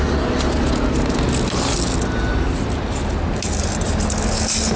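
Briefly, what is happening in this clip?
Scattered clicks, rattles and scrapes of hand tools and coaxial antenna cable being handled, over a low rumble of vehicle traffic.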